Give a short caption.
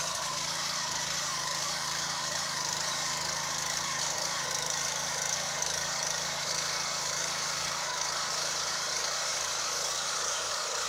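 Small engine of a walk-behind power weeder running steadily under load as its rotary tines till the soil.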